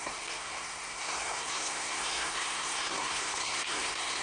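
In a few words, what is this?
faucet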